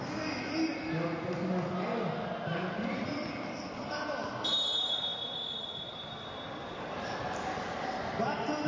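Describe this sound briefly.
Basketball game sounds in a large, echoing hall: balls bouncing on the court under many overlapping voices of players and spectators.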